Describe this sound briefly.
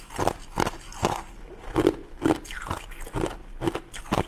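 Hard frozen yellow ice discs being bitten and chewed close to a clip-on microphone.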